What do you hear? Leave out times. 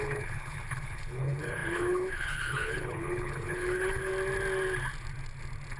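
Car engine revving up and down again and again while the tyres squeal and skid across wet pavement as the car drifts.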